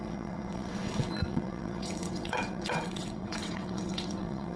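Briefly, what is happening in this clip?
Steady low hum under light kitchen handling noise.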